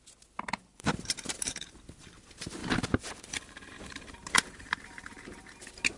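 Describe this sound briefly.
Steel milling vise being taken apart by hand: scattered metal clicks and knocks as tools and parts meet, with a hex key working the cap screws.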